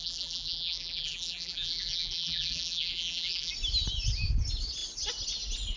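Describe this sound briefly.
Chorus of many birds chirping and singing together in woodland.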